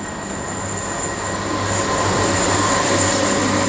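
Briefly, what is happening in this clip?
A series of British passenger trains passing at speed through stations, several sounding their horns in short blasts, some of them two-tone.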